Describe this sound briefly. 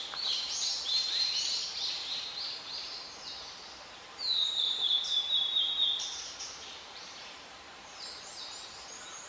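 Male blue-and-white flycatcher singing.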